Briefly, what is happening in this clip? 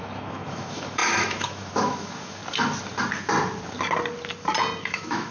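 Fingers scraping and knocking in a small stainless-steel bowl while eating curry by hand: a string of irregular clicks and scrapes.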